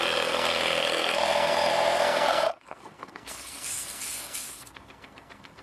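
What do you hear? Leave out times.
Portable electric tire inflator's compressor running steadily while pumping up a soft tractor tire.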